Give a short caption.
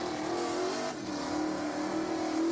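Rock bouncer buggy's engine revving hard under load as it climbs a steep, muddy hill, the revs rising and falling over and over.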